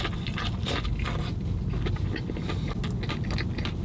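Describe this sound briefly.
Close-up biting and chewing of a fried fish sandwich: a bite.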